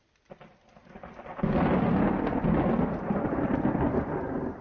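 A long roll of thunder. It starts faint about half a second in, swells sharply at about a second and a half, then rumbles on and slowly fades.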